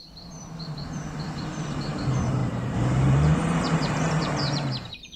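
A motor vehicle's engine hum and road noise, growing louder to a peak about three and a half seconds in, then cutting off abruptly. Small birds chirp in short high notes throughout.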